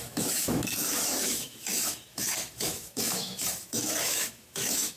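Wooden spatula stirring semolina as it dry-roasts in ghee in a frying pan: repeated gritty scraping strokes of the grains against the pan, about two a second.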